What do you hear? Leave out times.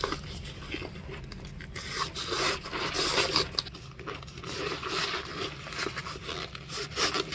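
Hands rustling and scraping the nylon lining and leather inside a Chanel leather handbag, in irregular bursts, over a steady low hum.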